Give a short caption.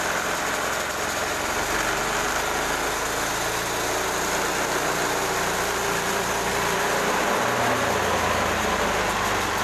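Engine of a portable bandsaw sawmill running steadily.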